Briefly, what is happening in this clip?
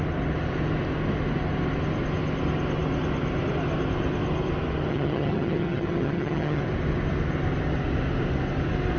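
Heavy construction machinery running with a steady engine drone.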